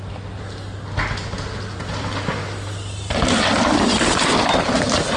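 Mountain bike tyres skidding and scrubbing through loose dirt in a hard corner, with spraying dirt and grit and sharp rattles from the bike. It starts faint and becomes loud and rough about three seconds in, then fades near the end, over a steady low hum.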